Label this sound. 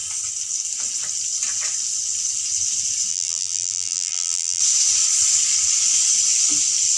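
frying pan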